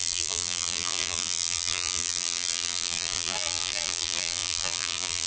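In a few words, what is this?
frying onions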